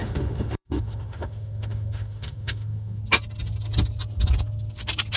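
Scattered light metallic clicks and taps as a rusty brake caliper is worked by hand over the pads and onto its bracket, over a steady low hum.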